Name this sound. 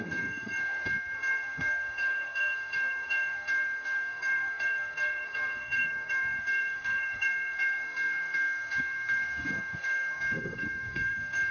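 crossing bell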